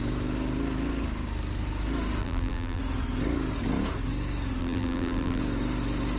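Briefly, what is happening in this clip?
KTM 1090 Adventure's V-twin engine running as the motorcycle is ridden.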